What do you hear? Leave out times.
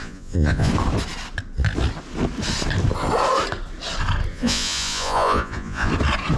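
French bulldog's short, irregular bursts of noisy breathing and throat sounds as it holds onto a rubber ring toy that a hand is trying to take.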